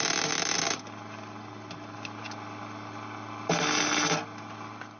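Gasless (flux-core) MIG welder arc crackling in two short welds, the first nearly a second long and the second under a second, joining small steel parts. A steady low hum sounds between them.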